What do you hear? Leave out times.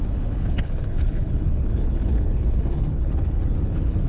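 Steady low rumble of road and engine noise inside the cab of a diesel motorhome on the move.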